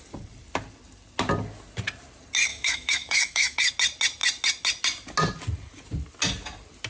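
A fast, even run of light taps, about six or seven a second for nearly three seconds, as ground spices are knocked off a plastic plate into a pot of broth. A few single knocks come before it.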